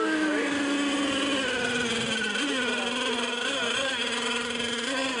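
Motors of several radio-controlled racing boats running at speed together, a mix of steady whining tones whose pitch wavers up and down as the boats race around the course.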